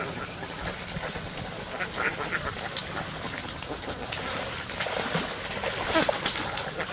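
Domestic ducks giving short, quiet quacks at intervals, with a few louder ones near the end.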